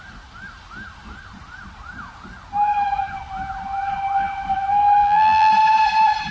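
A locomotive's whistle blows one long steady note, starting about two and a half seconds in and growing louder near the end.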